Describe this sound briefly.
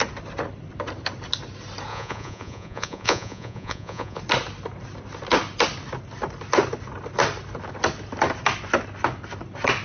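Plastic snap-fit clips of an HP E202 monitor's front bezel clicking into place as the bezel is pressed onto the frame.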